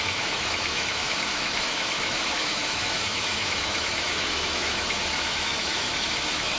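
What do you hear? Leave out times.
Band sawmill running steadily, its blade sawing lengthwise through a large hardwood log on the carriage: an even, unbroken machine noise with a high saw hiss.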